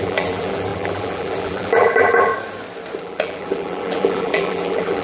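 Wooden spatula stirring and scraping rice and green peas frying in an aluminium pressure-cooker pot on medium heat, with light sizzling. About two seconds in, three quick louder knocks ring out against the pot.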